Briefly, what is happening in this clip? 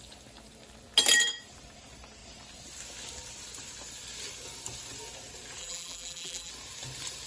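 Beaten eggs frying in oil in a nonstick pan with a low, steady sizzle. A metal spoon stirs and scrapes them.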